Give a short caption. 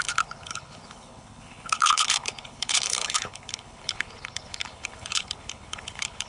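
Fingers probing and squeezing the wet flesh of a large freshwater mussel: irregular short squelching, tearing bursts mixed with small sharp clicks.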